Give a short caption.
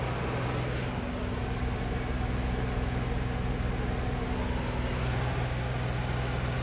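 Steady drone of a light aircraft's engine heard from inside the cabin in flight, a constant low hum over rushing air noise.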